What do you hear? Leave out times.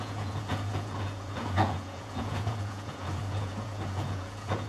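Miele WS 5406 washing machine in the wash phase: the drum tumbles laundry through soapy water with sloshing and irregular knocks over a steady low hum.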